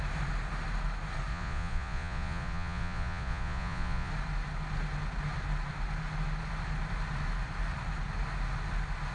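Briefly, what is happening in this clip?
Yamaha FZ6 motorcycle cruising at steady highway speed: a constant engine hum under loud, even wind rush on the mounted GoPro.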